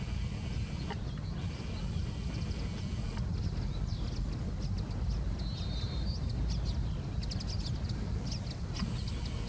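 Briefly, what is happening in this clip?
Outdoor ambience of small birds chirping.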